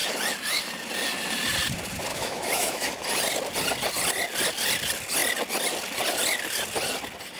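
Losi LMT radio-controlled monster truck driving on dirt: its brushless electric motor whines, rising and falling in pitch with the throttle, over the rush of its tyres spinning and skidding on the loose dirt.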